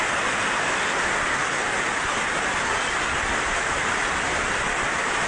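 Fast muddy floodwater rushing in a strong current, a steady, loud rush of water.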